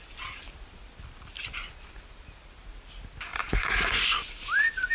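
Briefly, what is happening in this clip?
Boxer dog's paws crunching softly on thin snow.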